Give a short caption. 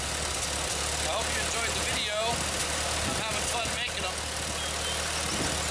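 Vintage Ford N-series tractor's four-cylinder engine running at a steady low speed, a constant low drone, with a few brief high voice-like calls over it.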